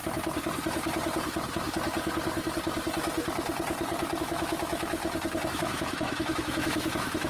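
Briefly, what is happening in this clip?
Stationary engine running steadily with a fast, even pulse, belt-driving a table circular saw, while the saw blade rips mahogany planks.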